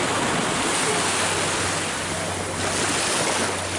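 Ocean surf and wind rushing, with a steady low engine hum underneath from about one and a half seconds in.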